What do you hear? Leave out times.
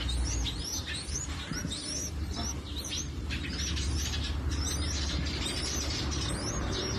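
Nestlings begging from the nest.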